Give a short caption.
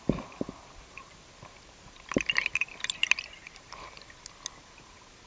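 Underwater sounds from a diver's gear, picked up by the camera at depth.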